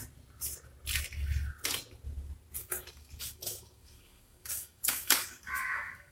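Masking tape being peeled off paper from around a painting, making faint, short ripping strokes now and then, with a brief high-pitched sound about five and a half seconds in.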